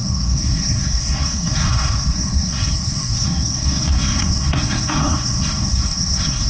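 Steady high-pitched chorus of forest insects, with faint rustling and scraping as a rotten wooden stump is wrenched back and forth in wet ground. A single sharp snap comes about four and a half seconds in.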